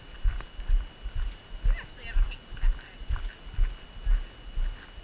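Footsteps of a hiker walking on a gravel trail, a steady rhythm of low thuds about two a second, with light taps from trekking poles.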